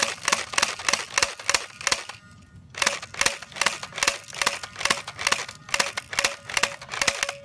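Battery-powered Well D93 electric airsoft Uzi firing BBs in a steady string of sharp clicking shots, about three or four a second, with a short pause about two seconds in.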